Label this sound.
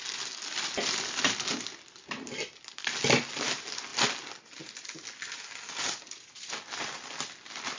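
plastic bag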